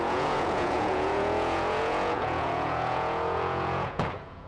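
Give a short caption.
V8 drag cars launching at full throttle.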